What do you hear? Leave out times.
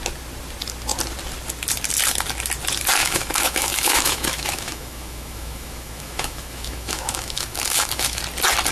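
Foil wrappers of Panini Select basketball card packs crinkling and tearing as they are opened by hand, in three spells of crackling with quieter gaps between.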